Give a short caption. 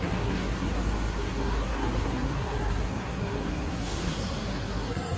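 Diesel railcar set running slowly past along the platform.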